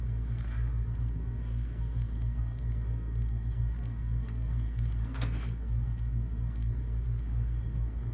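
Steady low background hum, with a brief faint rustle a little past the middle.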